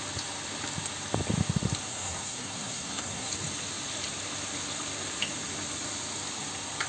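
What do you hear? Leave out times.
Banana-batter fritters frying in hot oil in a pan, a steady sizzle.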